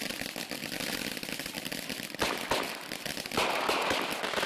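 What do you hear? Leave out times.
Consumer fireworks: a multi-shot aerial cake firing a rapid run of shots that burst into crackling stars.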